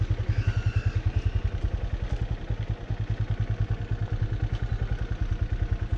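Motorcycle engine running with a rapid, even pulse, with a brief high-pitched sound about half a second in.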